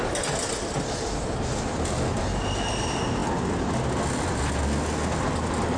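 Peter Witt streetcar running along the track, heard from inside the cab: a steady rumble of wheels and running gear, with a low motor hum building from about one and a half seconds in as the car takes power, and a brief high wheel squeal about two and a half seconds in.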